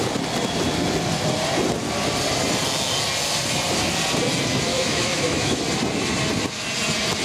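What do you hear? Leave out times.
Several racing kart engines running at speed on a circuit, loud and continuous, their pitch rising and falling as the karts accelerate and lift off through the corners.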